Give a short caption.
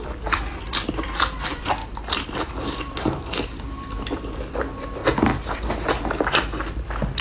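A person chewing and biting braised pork intestine with the mouth close to the microphone.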